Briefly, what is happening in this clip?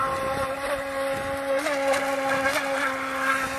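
Brushless electric motor of a Feilun FT012 RC racing boat running under power, a steady high whine that wavers slightly as the boat turns in tight circles on the water.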